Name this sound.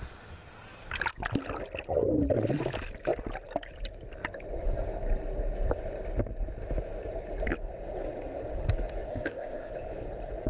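water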